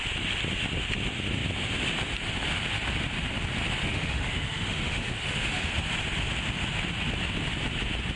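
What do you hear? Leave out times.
Steady wind noise buffeting the microphone over small waves breaking and washing up a sandy beach.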